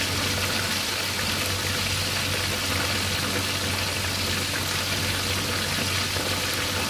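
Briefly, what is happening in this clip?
Whole tilapia deep-frying in hot oil: a steady sizzle of bubbling oil around the fish.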